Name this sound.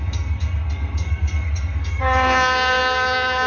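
train horn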